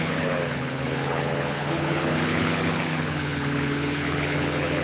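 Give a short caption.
Two-seat paramotor trike's engine and caged propeller running at high power on the takeoff roll, the engine note wavering gently up and down.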